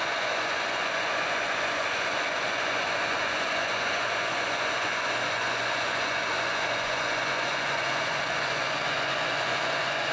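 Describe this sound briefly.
Handheld electric heat gun running steadily, its fan blowing a constant rush of hot air to shrink heat-shrink tubing onto a tie-down hook.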